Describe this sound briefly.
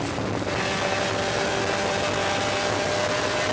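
Spec Miata race car's four-cylinder engine pulling hard, heard from inside the cockpit, over a steady hiss of road and wind noise.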